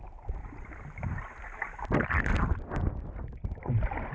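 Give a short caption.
Water sloshing and swishing around a waterproof camera held in the water, coming in irregular surges and sounding muffled.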